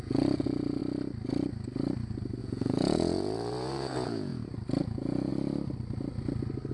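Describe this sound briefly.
A 125cc four-stroke single-cylinder pitbike engine runs at riding speed, heard close up from the rider's helmet.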